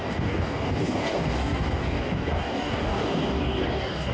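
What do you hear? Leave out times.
JR West 223 series electric train running into the station, its wheels knocking over rail joints with a constant rumble, and a high-pitched squeal as it slows.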